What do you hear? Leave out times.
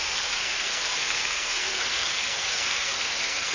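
Water still running behind a frozen, ice-hung waterfall.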